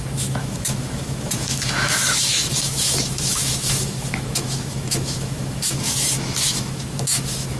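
Black Sharpie felt-tip marker drawing short strokes on paper: quick scratches and taps of the tip. A sheet of paper slides and is turned on the table about two seconds in. A low steady hum runs underneath.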